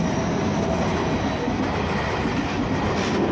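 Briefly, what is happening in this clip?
A Tobu 50000-series electric train pulling out of the station and passing close by over a level crossing.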